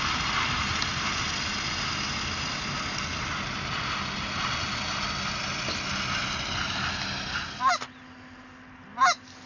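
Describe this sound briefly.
CLAAS self-propelled forage harvester running steadily at working load while it chops standing corn and blows the silage from its spout into a wagon.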